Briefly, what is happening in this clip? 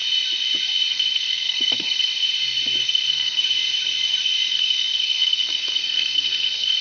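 Steady, high-pitched drone of cicadas and other forest insects, holding one level throughout.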